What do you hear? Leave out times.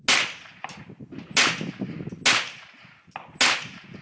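GSG-5 .22 LR semi-automatic rifle firing strings of sharp shots, each with a short echo.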